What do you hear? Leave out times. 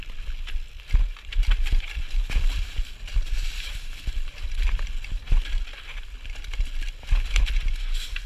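Wind buffeting the microphone of a camera on a moving mountain bike, a gusting rumble with steady rushing noise and frequent small rattles and clicks.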